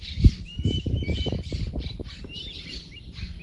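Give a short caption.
Osprey calling.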